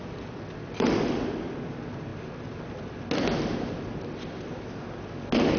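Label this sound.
breakfall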